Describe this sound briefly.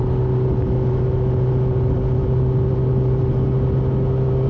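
2006 Suzuki GSX-R1000 K6's inline-four engine through a full Yoshimura carbon-titanium exhaust, cruising at steady revs.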